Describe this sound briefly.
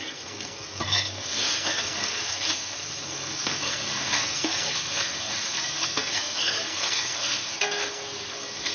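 A ladle stirring and scraping through tomatoes, onions, mint, coriander and green chillies frying in hot oil in a large metal pot: a steady sizzle broken by irregular scraping strokes.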